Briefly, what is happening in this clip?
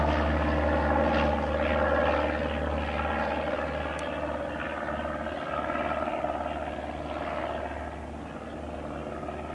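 1979 Cessna 172N Skyhawk's four-cylinder Lycoming engine and propeller running at takeoff power.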